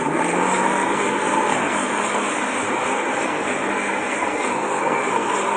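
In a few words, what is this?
mixer grinder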